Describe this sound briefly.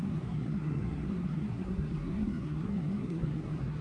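Jet airliner's engines idling during taxi, heard inside the cabin: a steady low drone with a constant tone running through it.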